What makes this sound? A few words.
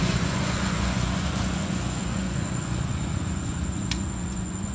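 traffic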